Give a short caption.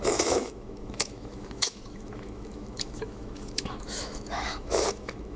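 Close-miked eating of braised anglerfish.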